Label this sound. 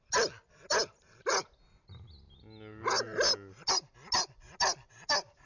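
dog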